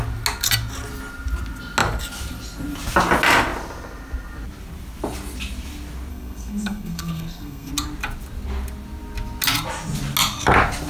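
Small metal parts of a Grundig 3060a valve radio's front panel clinking, clicking and knocking as they are handled and taken apart by hand, with scattered single knocks, the loudest about three seconds in and a cluster of several near the end.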